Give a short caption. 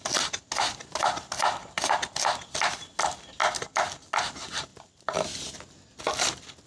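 Large kitchen knife slicing a young torch ginger stem into rounds on a wooden cutting board.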